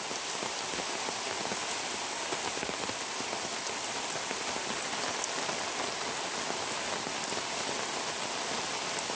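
Steady heavy rain falling outdoors, a dense even hiss with scattered sharper drop hits.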